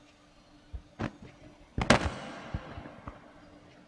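Handling noise close to a microphone: two knocks about a second in, then a loud sharp thud about two seconds in followed by about a second of rustle, and a couple of light knocks after it. A faint steady hum runs underneath.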